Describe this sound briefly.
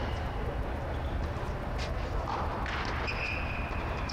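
Tennis rally on an indoor hard court: sharp pops of racket strings striking the ball and the ball bouncing, with short high sneaker squeaks as the players move, over a steady low hum.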